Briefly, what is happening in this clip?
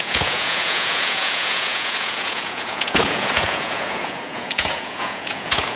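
Aerial firework shells bursting overhead: about a dozen sharp bangs at irregular intervals.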